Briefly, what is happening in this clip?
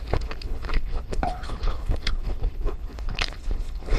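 A person chewing and biting food close to the microphone: dense small crunches and clicks of eating.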